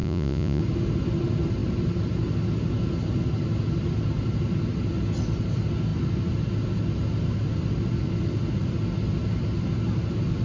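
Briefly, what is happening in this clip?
Steady cabin noise inside a Boeing 777-200 in flight: a loud, even rumble of the engines and the airflow, with a faint steady high tone over it.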